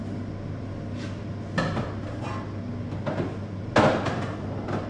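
Kitchen clatter: a series of separate knocks and clinks of dishes and containers being handled, about half a dozen, the loudest about four seconds in, over a steady low hum.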